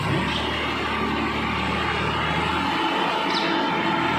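Massey Ferguson tractor's diesel engine running steadily under load while hauling a heavily overloaded trolley.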